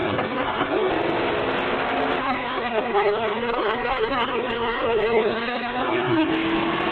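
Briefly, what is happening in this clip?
Late model race car's V8 engine running practice laps on an oval track. Its pitch rises and falls again and again as it accelerates and lifts.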